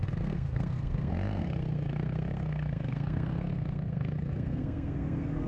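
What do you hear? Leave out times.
KTM 250 XC-W two-stroke dirt bike engine worked on and off the throttle, its note constantly rising and falling.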